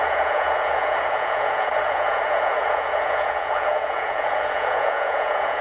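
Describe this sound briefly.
A weak FM signal on the 2 m band coming through a Yaesu transceiver's speaker: steady receiver hiss with faint, fading speech from a distant EchoLink node.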